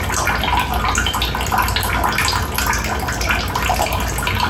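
Water draining out of a BB2000 bidet seat's internal water tank through its drain button, trickling and splashing steadily into the water in the toilet bowl.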